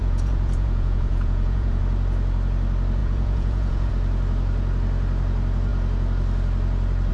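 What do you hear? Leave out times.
Diesel fuel flowing from a pump nozzle into a semi truck's fuel tank, over a steady low engine hum.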